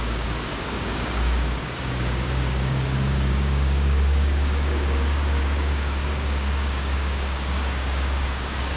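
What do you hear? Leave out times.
Water from roadside waterfalls cascading down a rock face: a steady rushing hiss.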